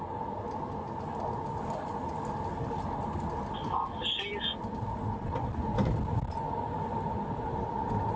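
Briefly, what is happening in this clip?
Police patrol car driving, its engine and road noise heard from inside the cabin as a steady rumble, with muffled, indistinct speech coming and going over it.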